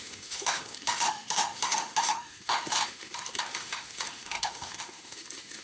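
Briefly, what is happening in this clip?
A metal water pot being dipped into a spring-fed tank and filled, water gurgling and splashing into its mouth.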